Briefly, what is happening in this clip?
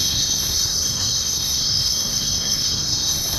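Night insect chorus of cricket-like trilling.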